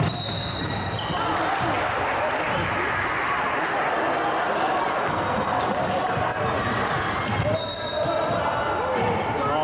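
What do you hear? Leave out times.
Basketball dribbled on a hardwood gym floor during a youth game, with players' and spectators' voices echoing in the large hall. Three short, high referee whistle blasts sound at intervals.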